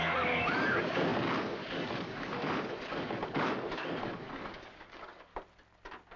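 A car crashing off the road and tumbling down a rocky hillside: a dense run of crashing, scraping and repeated impacts. About four and a half seconds in it dies away into a few scattered clatters of falling debris.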